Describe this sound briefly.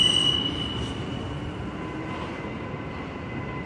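New York City Subway train's steel wheels squealing loudly against the rails over the running rumble of the train.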